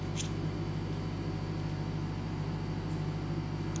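Steady low electrical hum with a faint hiss, broken by one brief faint scratch about half a second in.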